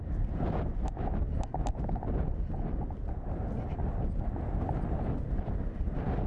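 Horse galloping, its hoofbeats under a steady rumble of wind on the helmet camera's microphone, with a few sharp clicks between a half and one and a half seconds in.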